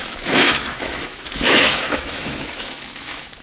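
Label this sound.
sponge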